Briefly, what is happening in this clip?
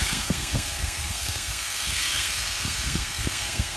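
Rebuilt LMS Royal Scot class 4-6-0 steam locomotive 46115 'Scots Guardsman' blowing steam from its open cylinder drain cocks as it moves its train, a loud steady hiss. The cocks are open to clear condensed water from the cylinders.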